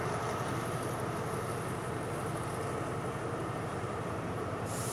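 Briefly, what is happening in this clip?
Passenger train running along the rails: a steady rumble of wheels and carriages.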